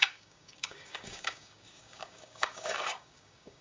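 Handling of a rigid cardboard tarot deck box and its cards: a sharp tap near the start, then several short rubbing, scraping swishes as the deck is taken out of the box.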